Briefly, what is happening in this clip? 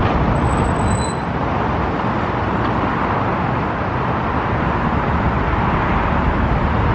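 Little ravens cawing over the steady noise of traffic on a busy road.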